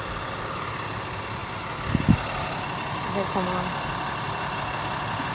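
Steady hum of road traffic and vehicles around a roadside parking lot at night. There are two soft thumps a little after one and a half seconds in, and a faint voice in the middle.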